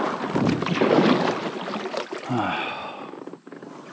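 Kayak paddle strokes splashing through water thick with lily pads. About two and a half seconds in comes a brief squeal that slides down in pitch, then the splashing eases off.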